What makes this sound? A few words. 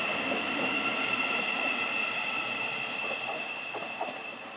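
electric train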